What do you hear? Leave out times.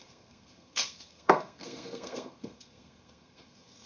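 Scattered sharp clicks and taps with short bouts of rustling as small pieces of wood and tools are handled on a workbench.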